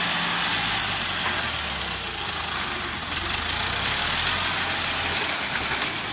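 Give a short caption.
Farm tractor's diesel engine running steadily as it pulls a small round baler through straw stubble, its note dipping and climbing back up a couple of times, over a steady hiss.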